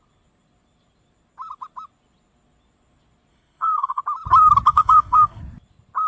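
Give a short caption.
Zebra dove (perkutut) cooing: a dozen or so short phrases of quick, staccato, repeated notes, each phrase broken off by a short silent gap. A low rumble sits under a few of the phrases.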